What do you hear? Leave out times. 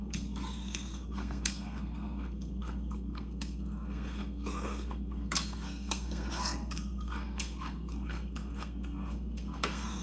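A person eating ramen and gimbap: chewing, with scattered short clinks and knocks of a metal spoon and chopsticks against a stainless steel pot and plate.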